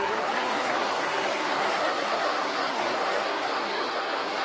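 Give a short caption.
Airflow noise rushing over the onboard camera of an EasyGlider Pro RC glider in flight.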